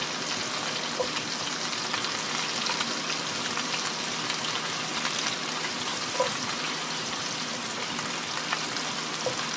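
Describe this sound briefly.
Meatballs frying in oil in a cast-iron skillet: a steady crackling sizzle, with a wooden spatula turning them now and then.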